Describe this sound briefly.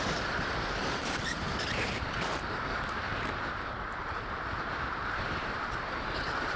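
Steady wind rush over an action camera mounted on a Parkzone Radian RC glider in flight, with a few short clicks and knocks from the airframe.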